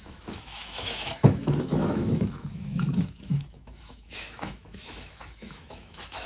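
Short low grunting vocal sounds, mostly in the first half, with a few light knocks and rustles of paper plates being handled.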